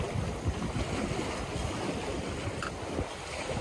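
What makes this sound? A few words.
wind and waves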